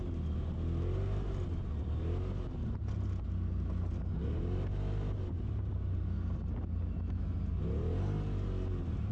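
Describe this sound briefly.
Off-road buggy engine running under load as it drives, its pitch rising and falling again and again over a steady low rumble.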